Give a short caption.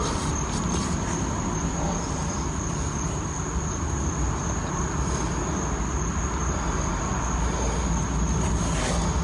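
Insects trilling in one steady, high, unbroken tone over a quiet outdoor background.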